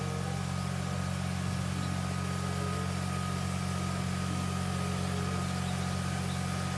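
Massey Ferguson tractor's diesel engine running steadily at idle, with an even hiss over the engine hum. It stops abruptly near the end.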